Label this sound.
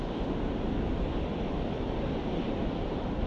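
surf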